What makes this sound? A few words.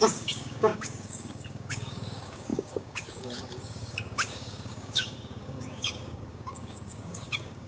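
monkey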